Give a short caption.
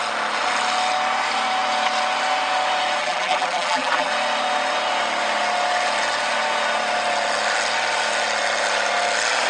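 Farmall 460 tractor's six-cylinder engine running hard under load while pulling a weight-transfer sled.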